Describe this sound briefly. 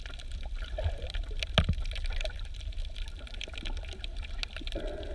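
Water heard underwater.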